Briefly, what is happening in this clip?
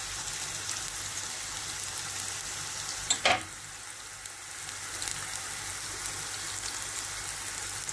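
Chopped onions and cubes sizzling in hot oil in a stainless steel pan.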